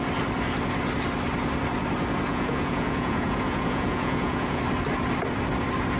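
A motor or engine running with a steady hum, and a single cleaver chop on a wooden chopping block about five seconds in.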